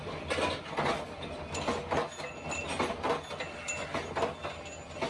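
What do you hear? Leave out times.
Flywheel-driven power press shearing steel bar into short rods, with repeated metallic clanks over steady machine running noise.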